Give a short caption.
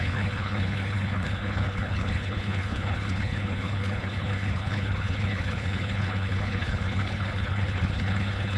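Steady cockpit drone of an ATR 72-600's twin Pratt & Whitney PW127M turboprops and six-bladed propellers in flight: a strong, even low hum under a constant hiss of airflow.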